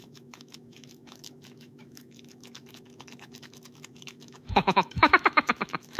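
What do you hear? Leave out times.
Wire whisk mashing ripe bananas in a glass bowl. It starts with faint soft clicks.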